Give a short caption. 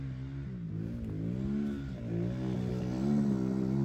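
Small dirt bike engine revving up and down as it churns along a muddy trail, its pitch rising and falling with the throttle.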